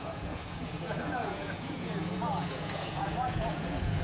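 Low, steady propeller hum of a DJI Inspire 1 quadcopter drone in flight, growing slightly louder as it flies over. Faint distant voices of people talking underneath.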